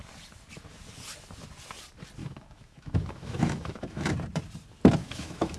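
Ice-fishing gear loaded into a black plastic sled: a run of dull thumps and knocks about halfway through, the loudest one about five seconds in, with footsteps in the snow.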